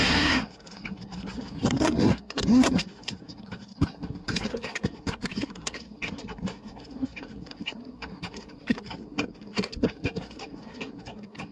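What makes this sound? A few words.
heat gun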